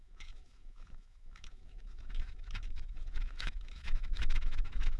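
Footsteps crunching on a packed-snow forest path, getting louder and quicker through the second half as the pace picks up to a run, over a low rumble on the microphone.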